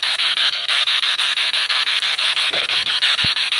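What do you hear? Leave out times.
Spirit box radio static.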